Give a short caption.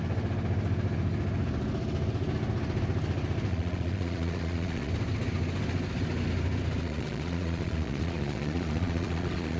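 Engine of a small wooden motorboat running steadily under way, heard loud from on board as an even, unchanging drone.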